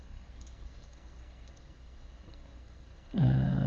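A few faint keystrokes on a computer keyboard over low room tone, then a man's drawn-out hesitating 'uhh' starting shortly before the end.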